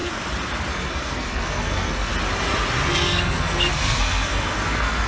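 Traffic noise on a jammed highway: a steady low rumble of idling engines, with two short car-horn toots about three seconds in.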